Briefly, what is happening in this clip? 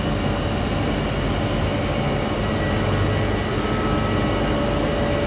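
SANCO SM-FB100NC horizontal boring and milling machine milling a steel mold core: steady spindle and cutting noise with a low hum, a few steady tones and a high hiss.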